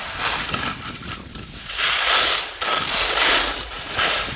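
Skis scraping and hissing over wind-crusted snow, in surges that come and go with each turn, over a steady low rumble of wind buffeting the microphone.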